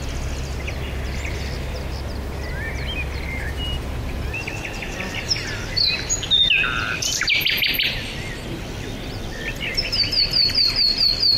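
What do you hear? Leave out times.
Small songbird singing.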